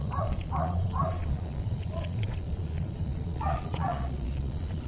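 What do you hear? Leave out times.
Night-time insect chorus: crickets trilling steadily in high, finely pulsing tones. A few times an animal gives a short run of four or five quick, clipped calls over it, and a low steady rumble runs underneath.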